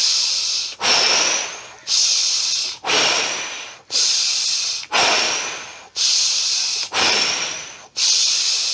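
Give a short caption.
A man's forceful breathing exercise.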